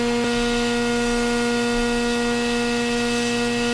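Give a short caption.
Hot air rework station blowing steadily onto an iPhone logic board's metal shield to melt its solder, a faint airy hiss under a steady electrical hum.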